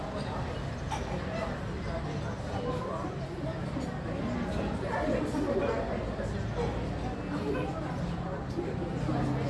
Soundscapes > Urban
Camp John Hay - General Ambience 3
This audio recording is included in the Camp John Hay Sounds Collection for the General Ambience Series pack. This recording, which immerses listeners in an authentic and richly textured soundscape, was done at Camp John Hay, a historic, pine-forested former U.S. Military Base in Baguio, Philippines, which has now been converted into a popular mixed-use tourist destination. The recording was made with a cellphone and it caught all the elements of nature and humans present at the site, such as the gentle rustling of pine needles swaying with the wind, birds calling from afar, visitors walking on gravel pathways, conversations being discreetly carried out, leaves flapping from time to time, and the quiet atmosphere of a high-up forested environment. These recordings create a very lifelike atmosphere that is very wide in usage from teaching to artistic work, and even in the background to just relaxing.